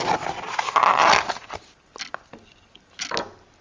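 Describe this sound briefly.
Clinks, knocks and scrapes of a spoon and plastic takeaway tubs as food is served into a ceramic bowl.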